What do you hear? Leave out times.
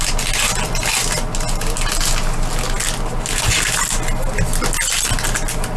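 Foil and plastic card wrapping crinkling and tearing as it is pulled open by nitrile-gloved hands: scattered short crackles, a few of them louder.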